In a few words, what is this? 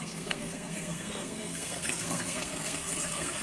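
water pouring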